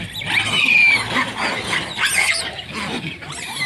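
Trapped macaques in a wire cage screeching: high, arching squeals about half a second long, two loud ones in the first second and a half, then fainter calls, the distress calls of caught monkeys.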